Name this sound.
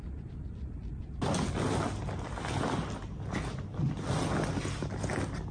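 rustling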